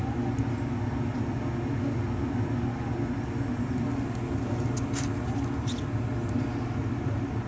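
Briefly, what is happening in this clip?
A steady low mechanical hum.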